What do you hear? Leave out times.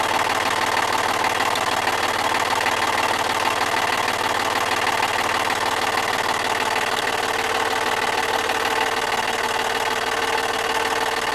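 Cold start of a Kubota-based Nanni marine diesel.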